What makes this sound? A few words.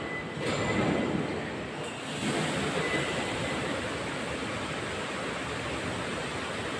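water pouring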